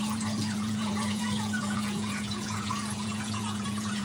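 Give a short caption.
A steady low hum, with a faint trickling, water-like background noise flickering over it.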